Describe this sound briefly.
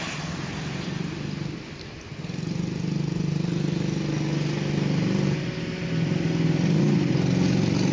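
Business jet's turbofan engines on landing approach.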